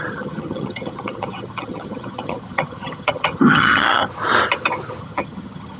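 Irregular sharp clicks and ticks of a screwdriver working the clamps of an exhaust heat shield on a Harley-Davidson Sportster as they are tightened, with one louder short rasping noise a little past halfway.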